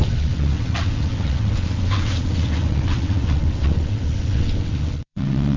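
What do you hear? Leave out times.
Fishing boat's engine running with a steady low drone, with scattered light knocks over it in the first part.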